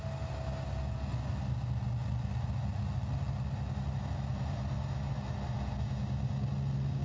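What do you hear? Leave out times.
A loud, steady low drone with a hiss spread above it, unchanging throughout.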